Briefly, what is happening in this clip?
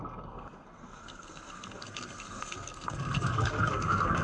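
Underwater sound of a scuba dive: muffled rushing water and the gurgle of divers' regulator bubbles, continuous.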